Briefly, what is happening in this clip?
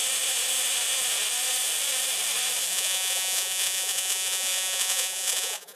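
Electric arc welding on steel.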